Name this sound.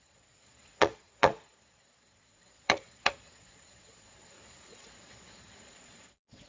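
wood chopping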